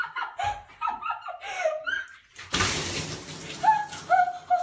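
A bucket of water poured onto a towel-covered person sitting in a bathtub: a sudden splashing rush a little under three seconds in that fades over about a second. Three short yelps follow.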